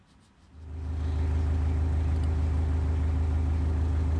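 Narrowboat engine idling with a steady deep hum, starting about a second in after a moment of near silence.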